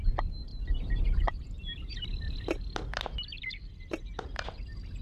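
Miniature clay bricks clicking and knocking as they are picked from a pile and set down one by one onto a cement base: about nine short, sharp clicks at uneven intervals.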